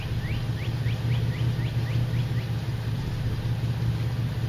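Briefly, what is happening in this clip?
SUV engine idling steadily, heard from behind at the exhaust.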